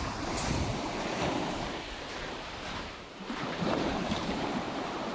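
Small surf washing up a fine-gravel beach, swelling twice about two and a half seconds apart.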